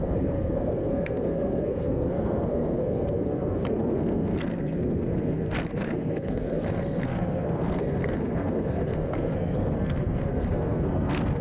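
Wind and road rumble on a bicycle-mounted camera while riding, a steady low rush, with scattered sharp clicks and rattles from the bike over the path surface.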